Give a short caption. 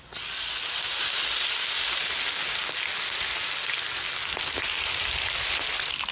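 Crickets deep-frying in hot oil in a wok.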